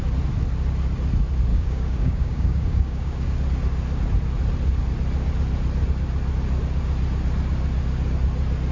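Water pouring through the lock gates into a canal lock chamber: a steady, loud rushing and rumble, with a narrowboat's engine running underneath as a low even drone.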